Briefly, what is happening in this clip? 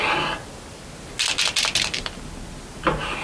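A white marker scratching along the metal slats of an old door, with a faint squeak.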